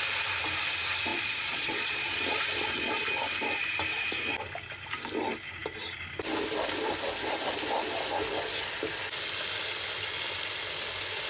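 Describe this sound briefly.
Sliced onions and ginger-garlic paste frying in hot oil in a pan, sizzling steadily, with a spatula scraping and stirring through them.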